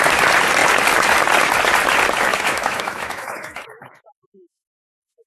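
Audience applauding, many hands clapping at once, which fades away about three and a half seconds in.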